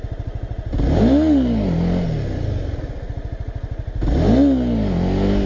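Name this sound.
motorcycle engine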